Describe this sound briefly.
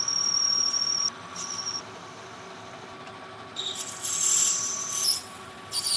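Metal lathe running and cutting brass stock, the cuts giving high squealing tones.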